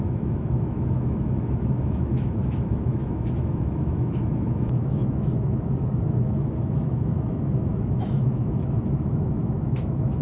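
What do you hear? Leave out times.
Steady cabin rumble of an Airbus A330-900neo in flight, with engine and airflow noise heard from inside the passenger cabin. A few faint clicks sit over it.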